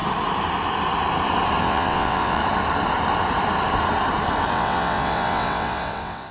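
Gas burner under a cast-iron puffed-rice cannon, running with a steady hiss and a low rumble that cuts off near the end.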